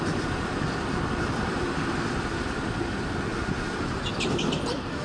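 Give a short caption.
Electric go-kart driving on an indoor track, heard from on board.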